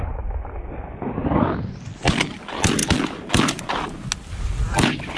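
Shotgun reports from a goose hunt: about five sharp shots, unevenly spaced, between about one and a half and four and a half seconds in.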